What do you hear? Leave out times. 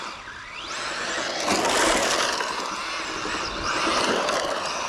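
Arrma Infraction RC truck with a Castle brushless motor driven hard on rough asphalt: high-pitched motor whine rising and falling with the throttle over the hiss of its tyres on the pavement. It grows louder and fades away several times as the truck comes near and runs off.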